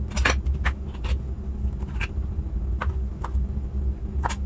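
Kitchen knife cutting soft canned pineapple into cubes on a plastic cutting board: irregular light taps of the blade on the board, about eight in all, over a low steady hum.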